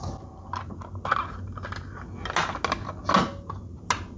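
A series of small clicks and clunks as the Sony TC-KA3ES cassette deck's eject button is pressed and its cassette door opens, the sharpest about two and a half and three and a half seconds in.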